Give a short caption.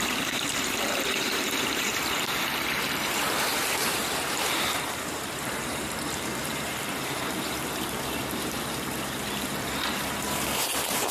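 Steady rushing background noise.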